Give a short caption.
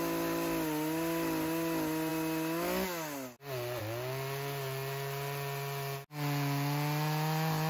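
Poulan Pro 18-inch two-stroke chainsaw cutting wood, its engine pitch rising and falling over and over as it revs and bogs under load.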